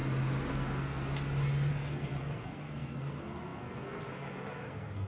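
A nearby engine running with a steady low drone that eases off about two and a half seconds in, with a few faint clicks of small metal parts being handled.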